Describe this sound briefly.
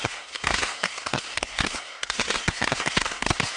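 A mass of bottle rockets launching and popping in rapid succession.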